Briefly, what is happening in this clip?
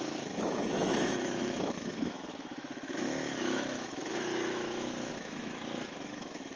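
KTM 350 EXC-F's single-cylinder four-stroke engine, revving up and down under changing throttle as the bike is ridden along a rough dirt trail.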